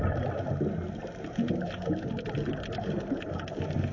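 Underwater recording: a rush of air bubbles rumbles loudest at the start, over a steady crackle of fine clicks and the wash of the water.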